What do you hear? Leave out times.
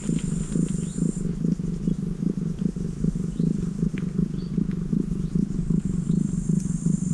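Domestic cat purring steadily, close up: a continuous low purr with fine rapid pulses.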